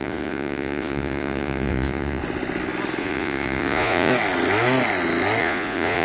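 O.S. 32SX two-stroke glow engine on an RC model plane idling steadily. From about three and a half seconds in, it is revved up and down about five times, its pitch rising and falling with each throttle blip.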